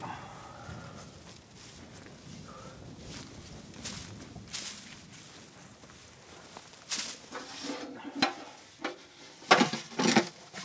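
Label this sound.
rooster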